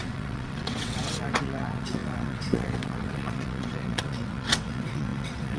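Playing cards being handled on a wooden table, giving a few light clicks and snaps, over a steady low hum, with faint voices in the background.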